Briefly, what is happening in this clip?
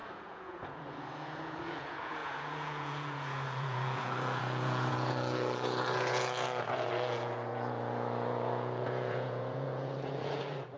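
Two Porsche 944 Turbo Cup race cars' turbocharged 2.5-litre four-cylinder engines accelerating hard uphill one after the other.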